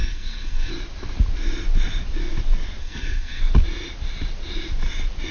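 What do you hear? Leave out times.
A runner's hard, rhythmic breathing while running on a dirt trail.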